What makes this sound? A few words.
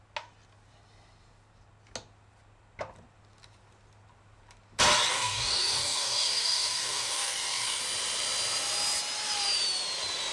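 circular saw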